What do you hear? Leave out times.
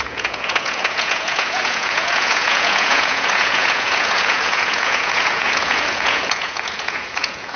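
Arena crowd applauding after a game-winning point in a table tennis match.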